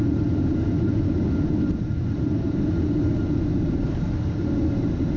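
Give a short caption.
Boeing 777-300 airliner heard from inside the cabin while rolling along the runway just after landing: a steady low rumble of engines and wheels with a faint whine, easing off a little as the aircraft slows.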